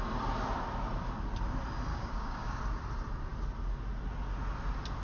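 Steady low rumble of a car's engine and tyres on the road, heard from inside the moving car. A faint click comes about four and a half seconds in.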